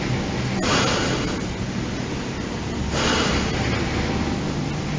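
A man's slow, audible breathing: two soft breaths a little over two seconds apart, as he holds a one-legged standing balance.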